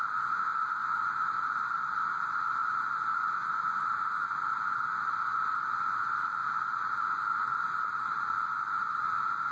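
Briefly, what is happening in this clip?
Chorus of cicadas in the trees: a steady, unbroken buzzing drone at one high pitch that neither rises nor falls.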